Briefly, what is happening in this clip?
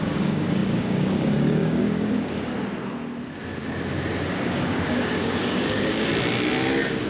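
Heavy traffic on a busy city road: motor vehicles passing close by, their engines running and revving with wavering pitch.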